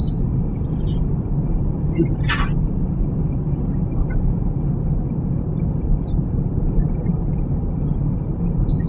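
Short, high single-pitch beeps from a glass-top electric cooktop's touch controls, one as it begins and two close together near the end, as the controls are pressed to get the hob to switch on. A brief clatter comes about two seconds in, over a steady low hum.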